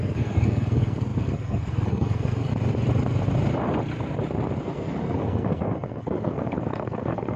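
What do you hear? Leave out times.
Engine of the vehicle carrying the camera, running as it travels along a rough road, with wind buffeting the microphone.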